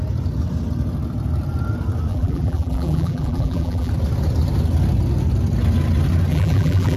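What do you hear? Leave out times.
Dirt-track modified race cars driving past one after another, their engines running loud with a low rumble that swells and eases as each car passes.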